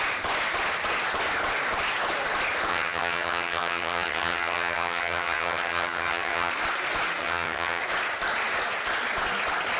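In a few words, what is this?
applause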